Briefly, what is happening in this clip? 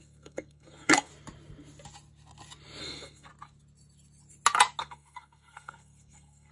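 Plastic parts of a cage water feeder being handled and fitted together: scattered light clicks, knocks and rubbing.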